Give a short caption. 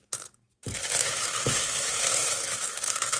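A large heap of mixed sewing buttons, mostly plastic with some metal, being scooped and sifted through by hand, making a dense continuous clatter of small clicks as they slide and fall against each other.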